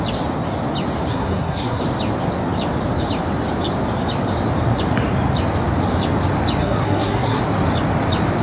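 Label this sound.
birds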